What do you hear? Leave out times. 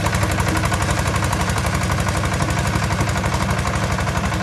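Single-cylinder diesel engine of a two-wheel walking tractor running steadily as it pulls a tiller across the field, a fast even chugging that fades slightly as the tractor moves away.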